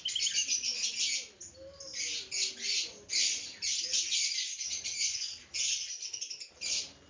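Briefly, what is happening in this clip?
A flock of aviary lovebirds calling all at once: a dense, continuous stream of high, shrill chirps and chatter.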